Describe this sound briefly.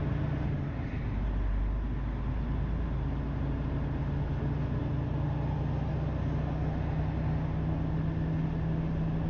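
Semi-truck's diesel engine droning steadily inside the cab, with road and tyre noise.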